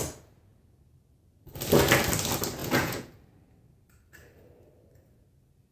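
Rustling and crackling of hair and perm rods being handled close to the microphone: a brief rustle, then a longer crackly stretch of about a second and a half, followed by two small clicks.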